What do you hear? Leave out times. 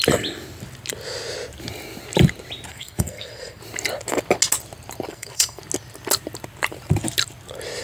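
Close-up mouth and hand sounds of fish head curry and rice being eaten by hand: wet chewing, lip smacks and sharp clicks throughout.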